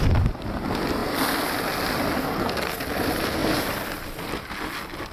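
Small pebbles pouring from a bag into a plastic bucket: a steady, dense rattling rush of many small stones, after a loud thump at the very start.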